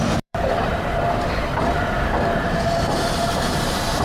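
Toyohashi Railway streetcar rolling through a tight 11 m-radius street-track curve: wheels knock a few times over the rail joints, with a faint steady whine. The audio drops out briefly about half a second in.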